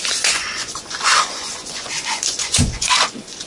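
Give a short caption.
Plastic packaging and a sticker's backing being peeled and crinkled by hand, in short rustling bursts with a few sharp clicks and light taps.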